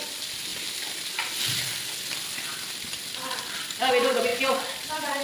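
Food sizzling on a hot tabletop grill plate while chopsticks stir and turn the pieces. A voice joins in about four seconds in.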